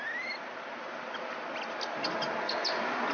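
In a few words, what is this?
baby monkey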